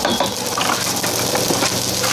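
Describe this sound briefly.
Dry rice pilaf mix poured from a cardboard box into a stainless steel pot of melted butter.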